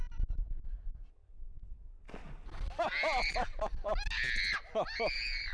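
A young girl shrieking in a run of four high-pitched cries, starting about two seconds in, as she gets into the cold water of an inflatable paddling pool.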